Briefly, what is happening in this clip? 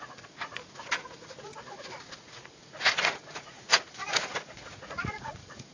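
Long bamboo poles knocking and clattering as they are laid onto a steel-framed cart.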